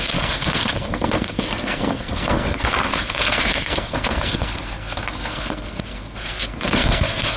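Paper instruction sheet rustling and crinkling as it is handled and its pages turned, with irregular crackles and small sharp clicks.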